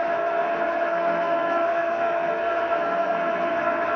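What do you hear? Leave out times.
Antenna rotor motor running as it turns the Yagi antenna: a steady hum of several even tones over a hiss, unchanging throughout.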